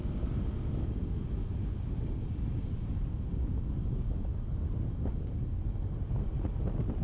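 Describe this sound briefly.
Wind buffeting the microphone on a moving motor scooter, a steady loud rumble with the scooter's small engine running underneath.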